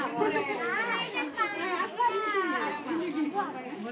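Several voices talking over one another, women's and children's, in lively overlapping chatter.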